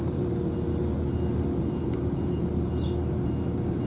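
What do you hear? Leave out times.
Steady low rumble of a large vehicle's engine.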